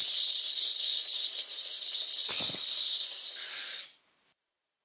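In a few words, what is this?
sandpaper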